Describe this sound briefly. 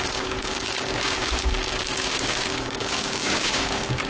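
Plastic bag crinkling and rustling continuously as a jersey is handled and packed into it.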